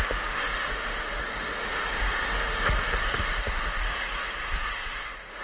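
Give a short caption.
Skis sliding and carving on groomed piste snow, a continuous scraping hiss, with wind rumbling on the microphone and a few sharp knocks.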